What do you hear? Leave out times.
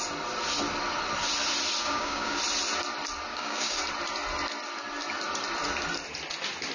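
Water spraying up in a jet from a leak at a pipe fitting on top of a tank water heater and splashing back onto the tank top, a steady hiss and splash with a few louder surges.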